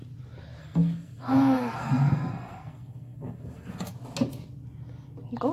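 A young person's brief wordless vocal sounds with a rising-and-falling pitch, then two light knocks as the bark hide and water bowl in a glass snake enclosure are moved by hand, over a steady low hum.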